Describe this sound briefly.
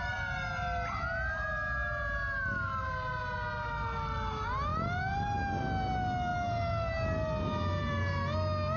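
Several fire truck sirens sounding at once, loud and overlapping: quick rising whoops and long, slow falling wails, over the low rumble of the passing trucks' engines.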